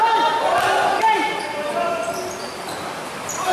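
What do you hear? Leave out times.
A basketball being dribbled on a hard court floor in a large hall, with men's voices calling out throughout.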